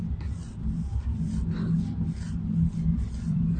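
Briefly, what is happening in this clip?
Hands kneading bread dough on a wooden board.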